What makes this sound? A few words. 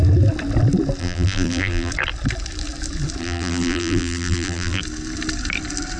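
water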